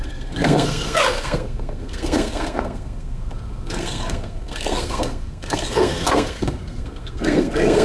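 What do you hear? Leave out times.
Redcat Landslide 4S RC monster truck driving on dirt: its electric motor whines up and down with the throttle, with tyre and gravel noise.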